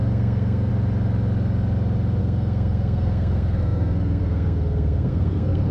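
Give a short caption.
A vehicle engine running steadily, its pitch dipping and rising again a few times as the engine speed changes.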